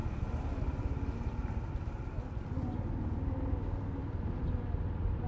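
Steady rumble of a moving vehicle's engine and tyres on the road, heard from on board, with a low buffeting of air.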